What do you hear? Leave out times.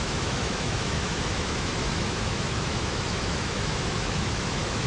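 Waterfall water pouring in a loud, steady rush with no letup.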